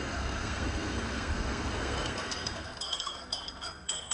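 Glassware clinking: a quick run of light glass-on-glass knocks with a ringing tone, starting about two seconds in, after a low steady rumble.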